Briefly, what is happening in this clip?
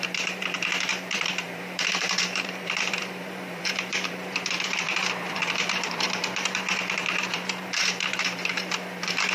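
Typing on a backlit mechanical keyboard: quick runs of key clicks broken by short pauses.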